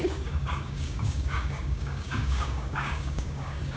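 A large curly-coated dog making a string of faint, short sounds, a few a second, as it noses at a small monkey.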